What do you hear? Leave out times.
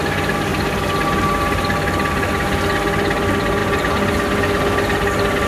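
Passenger excursion ship's diesel engine running steadily at close range while manoeuvring at a pier: a low hum with several steady tones above it.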